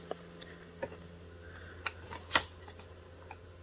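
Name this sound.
cardboard box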